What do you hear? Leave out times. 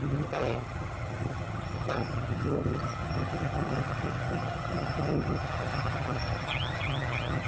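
Heavy diesel engines of a Komatsu bulldozer and dump trucks running steadily with a low drone.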